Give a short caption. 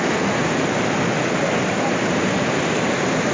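Fast-flowing mountain river rushing over whitewater rapids close by: a steady, loud, unbroken rush of water.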